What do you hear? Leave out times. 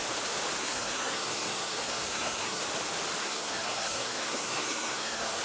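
Small waterfall cascading down a rocky slope: a steady, unbroken rush of falling and splashing water, bright and hissing, that never changes in level.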